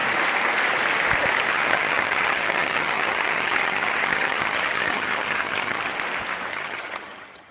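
Audience applauding: many hands clapping at once, fading away near the end.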